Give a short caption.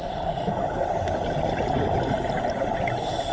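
Scuba divers breathing through regulators underwater.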